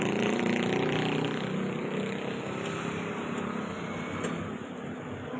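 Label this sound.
lawn mower engine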